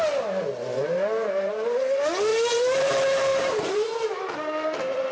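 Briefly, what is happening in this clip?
The Red Bull RB8's 2.4-litre Renault V8 Formula One engine revving hard through donuts with wheelspin, its pitch swooping up and down again and again as the throttle is worked.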